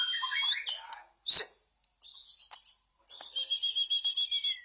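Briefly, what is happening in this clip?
White-rumped shama singing: a varied run of loud whistled phrases and rapid trills, broken by short pauses.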